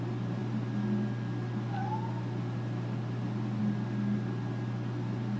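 American Curl cat meowing a few times out of boredom, demanding attention and play, with one short rising call about two seconds in. A steady low hum runs underneath.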